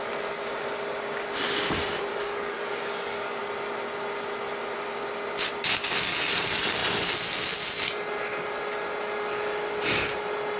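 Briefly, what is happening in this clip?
An electric arc welder welding the metal plate of a Citroën DS rear engine mount.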